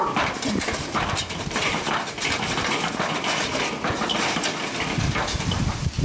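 Lit charcoal poured from a metal chimney starter onto unlit coals in a Weber kettle grill: the coals clatter and clink against the chimney and grate in a run of small sharp clicks. It is the hot coals being added to cold ones to start a slow minion-method fire.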